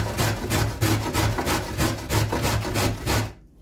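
Carrot being grated on a stainless steel box grater: quick, even rasping strokes, about four a second, that stop shortly before the end.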